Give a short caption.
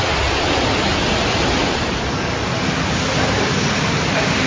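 Steady city street ambience: an even, rushing hiss with no distinct events.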